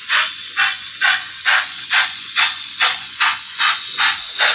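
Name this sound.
steam locomotive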